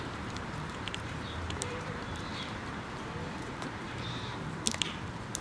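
Miniature pinscher gnawing a wooden stick, with a few sharp cracks of wood between its teeth about four and a half seconds in and again just before the end.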